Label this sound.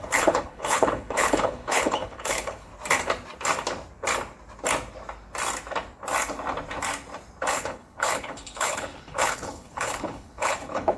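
ratchet wrench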